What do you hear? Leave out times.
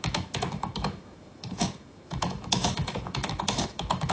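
Typing on a computer keyboard: bursts of rapid key clicks with short pauses between.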